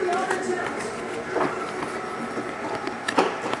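Trading cards being handled: soft sliding and scattered light clicks and taps as a stack of cards is squared and sorted on a felt mat.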